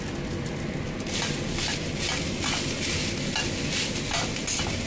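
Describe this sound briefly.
Rice frying in hot oil in a wok, sizzling.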